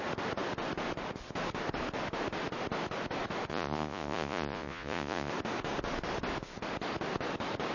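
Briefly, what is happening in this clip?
Spirit box radio rapidly sweeping through FM/AM stations, giving a steady hiss of static chopped into quick, even pulses, with a few brief dips.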